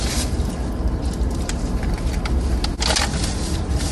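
Car engine idling, heard as a steady low rumble inside the parked cab, with a few faint clicks and a brief rustle of food wrappings about three seconds in.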